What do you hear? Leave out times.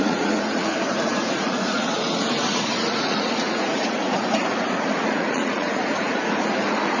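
Emergency-vehicle siren wailing, each cycle rising quickly, holding.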